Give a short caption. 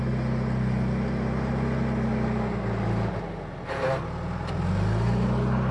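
Backhoe loader's diesel engine working under load as it pushes and levels dirt.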